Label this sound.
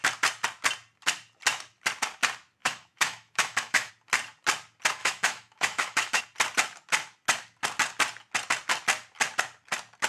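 clicking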